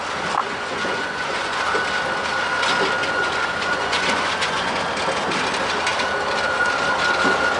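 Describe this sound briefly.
CSX diesel locomotive rolling slowly past, its wheels squealing on the rail with a steady, gently wavering high tone, slowly growing louder.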